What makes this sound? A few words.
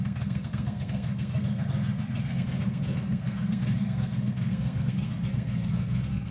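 car engine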